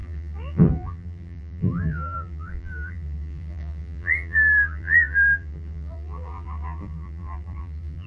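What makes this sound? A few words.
parakeet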